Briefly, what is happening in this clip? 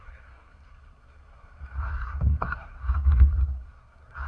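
Water slapping and splashing against a racing kayak's hull as it glides, with paddle splashes and drips coming at irregular moments.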